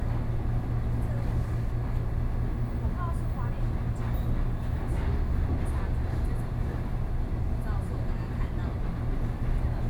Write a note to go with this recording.
from Puxin Station to Yangmei Station, Sony PCM D50+ Soundman OKM II